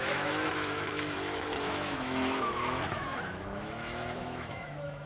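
Rear-wheel-drive drift car sliding sideways under power: the engine revs hard and the tyres screech as they spin and smoke. The engine note rises and falls with the throttle, stepping down about two and a half seconds in.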